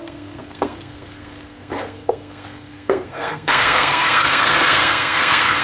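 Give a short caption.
A wooden spatula stirring boiled fusilli into cooked mince in a nonstick pan: scattered knocks and scrapes against the pan over a faint steady hum.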